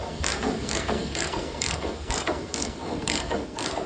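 Hand socket ratchet clicking in quick, even back-strokes, about three a second, as a bolt on a pickup's bed rail is loosened.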